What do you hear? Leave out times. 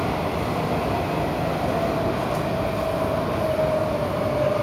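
MTR A-train electric multiple unit running, heard from inside the car: steady rumble of wheels on track, with a traction-motor whine that falls slowly in pitch as the train slows.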